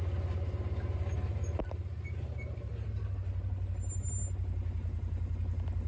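A vehicle engine running steadily at a low rumble, with a single sharp knock about one and a half seconds in.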